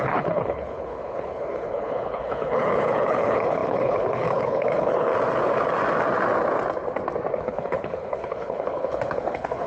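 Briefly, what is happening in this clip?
Loud skateboard wheels rolling over pavement and paving tiles: a steady rolling rumble that swells and eases in stretches, with scattered sharp clacks.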